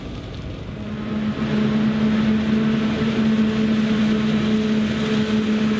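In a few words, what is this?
forage harvester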